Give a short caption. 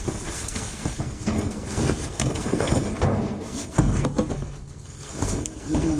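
Trash being rummaged through by hand inside a dumpster: cardboard boxes, plastic bags and picture frames shifted, rustling and knocking against each other. A man gives a few low hums or murmurs.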